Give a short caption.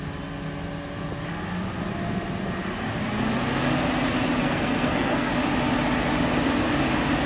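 Claas Jaguar 960 self-propelled forage harvester running under load while chopping sorghum, its engine giving a steady deep hum under the rush of the cutter and crop blower.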